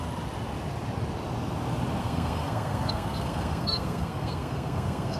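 Street traffic, with motorcycle taxis and cars running steadily past. About four seconds in there is a short sharp click, and a few faint high chirps come around the middle.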